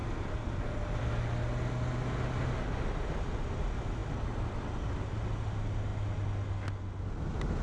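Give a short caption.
Motorcycle riding at road speed: the engine runs steadily under heavy wind rush on the microphone, its note dropping slightly a couple of times.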